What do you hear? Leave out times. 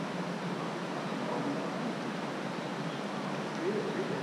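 Steady rushing hiss of creek water flowing, even and unbroken throughout.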